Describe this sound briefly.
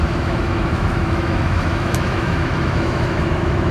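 A crane's diesel engine running steadily, a low drone with a faint steady hum over it.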